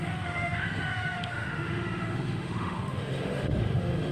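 A rooster crowing, one long call of about two seconds, over a steady low motor hum. A single thump near the end.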